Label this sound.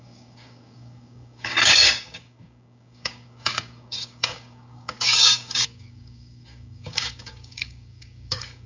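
spoon and pot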